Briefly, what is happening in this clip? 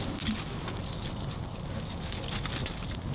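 Small twig campfire crackling and popping as the kindling catches, with scattered sharp snaps.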